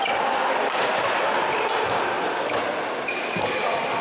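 Badminton rally: sharp racket-on-shuttlecock hits about once a second, with short squeaks of court shoes on the floor, echoing in a large hall.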